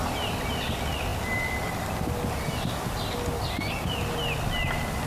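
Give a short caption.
Birds chirping, short calls repeated in small groups of two to four notes, over the faint hoofbeats of a horse moving on sand arena footing.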